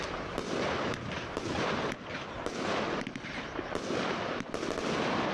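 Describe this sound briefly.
Fireworks going off in a rapid, unbroken run.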